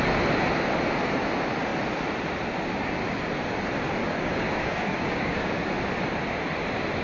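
Surf breaking on a beach: a steady rush of waves, with some wind on the microphone.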